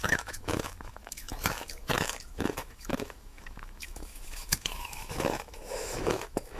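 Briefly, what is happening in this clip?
Matcha ice being bitten and chewed close to the microphone.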